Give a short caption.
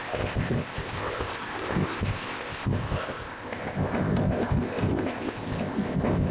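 Sea water washing and lapping against shoreline rocks, a steady wash with wind gusting across the microphone in short low buffets.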